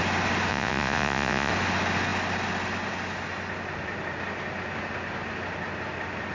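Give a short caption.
Diesel engines of KiHa 183 series railcars running with a steady low drone, under a steady hiss of heavy rain for most of the stretch.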